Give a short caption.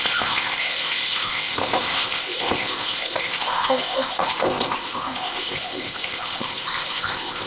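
Steady sizzling hiss of tilapia frying in a wok of oil.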